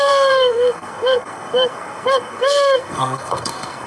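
Wooden duck call blown by mouth: one long note, three short notes about half a second apart, then another long note, each at about the same mid pitch and dipping slightly at its end.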